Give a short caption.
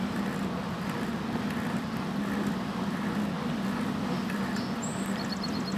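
Steady rolling noise of a bicycle riding along a paved trail.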